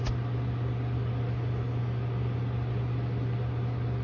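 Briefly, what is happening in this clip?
A steady low machine hum that holds unchanged throughout.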